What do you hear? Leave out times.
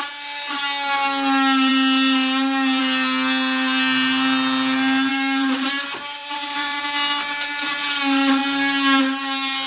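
Oscillating multi-tool running with a steady high buzzing whine as its blade plunge-cuts into the bottom of a door casing, undercutting the trim so a flooring plank can slide beneath it. The tone falters briefly a few times as the blade is worked into the cut.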